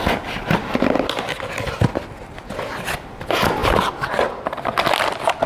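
A small cardboard box being handled and opened: scattered taps, scrapes and rustling of cardboard, with a couple of dull thumps as it is knocked or set down, and the crinkling of a plastic parts bag near the end.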